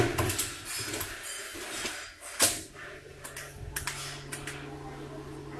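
Stainless-steel door of a batch industrial microwave drying oven shut with a sharp metal clunk, followed by a second heavy clunk about two and a half seconds later. After the second clunk a steady low electrical hum from the running oven sets in.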